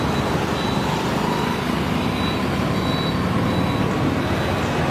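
Steady street traffic noise with a low rumble of vehicle engines.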